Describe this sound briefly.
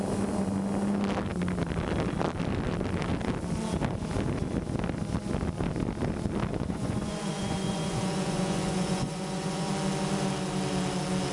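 Quadcopter drone's electric motors and propellers buzzing steadily, heard up close from the drone itself. The pitch steps and glides several times as it manoeuvres, with wind rushing over the microphone.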